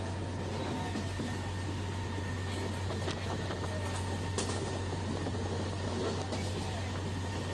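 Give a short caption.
Passenger train running at speed, heard from its open doorway: continuous rumble of wheels on rail mixed with rushing air.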